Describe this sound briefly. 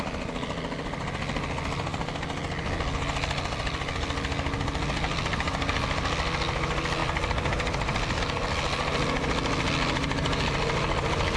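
Robinson helicopter on a normal landing approach, its rotor and engine sound growing louder as it comes closer.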